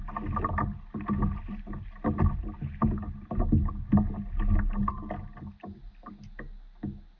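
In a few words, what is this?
paddleboard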